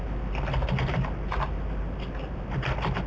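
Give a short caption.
Computer keyboard being typed on: irregular short key clicks, some in quick runs, over a low steady hum.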